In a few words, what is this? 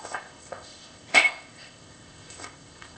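spoon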